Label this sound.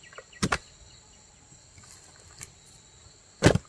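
chopping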